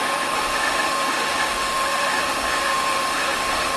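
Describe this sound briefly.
Milling machine spindle running at a steady pitch, settling at full speed just as the sound begins, while an end mill cuts a slowly turning Delrin rod.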